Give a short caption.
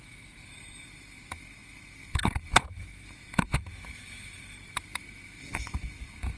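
Sport motorcycle engine at speed under heavy wind noise on the bike-mounted microphone.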